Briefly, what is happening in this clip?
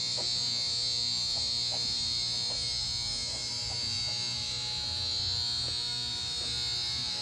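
Steady high buzzing hiss over a low hum, unchanging throughout, as from electrical equipment or fans.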